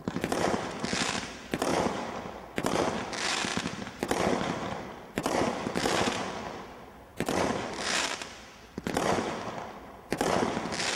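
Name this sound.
firework barrage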